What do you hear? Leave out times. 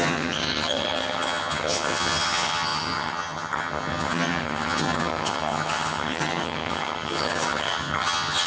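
Table tennis balls clicking off rackets and table in rallies, irregular sharp hits with a few louder ones, with voices in the hall.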